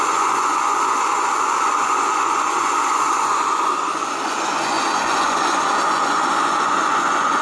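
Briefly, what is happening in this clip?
Waldner BioTech Single electric grain mill grinding white rice into flour, a steady loud motor-and-milling noise.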